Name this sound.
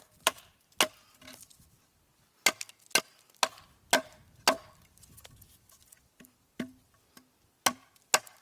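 axe chopping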